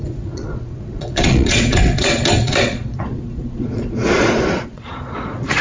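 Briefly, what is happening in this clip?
Ceiling fan pull-chain switch clicking.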